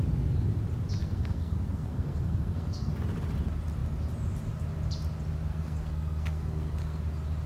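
Birds chirping: short high chirps every second or two over a steady low rumble, with a few sharp clicks later on.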